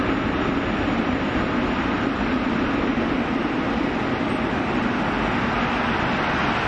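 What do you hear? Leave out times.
Boeing 777 freighter's twin GE90 turbofan engines running as it rolls slowly on the runway: a steady, loud jet-engine rush with a low hum underneath.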